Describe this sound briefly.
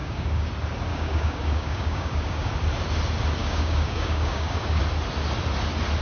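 Autorack freight cars of a passing train rolling on the rails: a steady low rumble with wheel noise.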